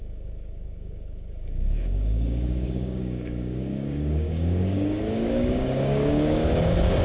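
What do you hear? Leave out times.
2013 Subaru BRZ's 2.0-litre flat-four engine accelerating hard, its pitch climbing and dropping back again and again as it shifts up through the gears.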